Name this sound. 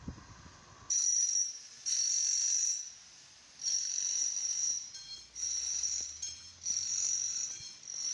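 crossing bell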